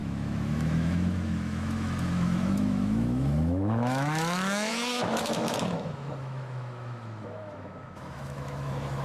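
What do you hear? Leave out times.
Lamborghini Huracán V10 idling just after start-up.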